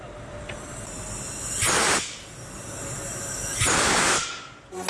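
Steam hissing out of a boiler safety-valve line during an online safety valve test, in two short bursts about two seconds apart, with a faint hiss between.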